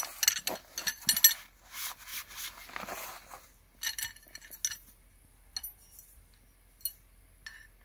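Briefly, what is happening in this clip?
Sharp metallic clinks and taps as the metal poles of a cooking tripod are handled and set up over a campfire.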